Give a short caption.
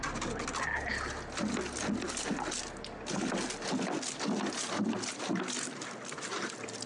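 Water glugging out of a plastic gallon jug and splashing onto the dirt.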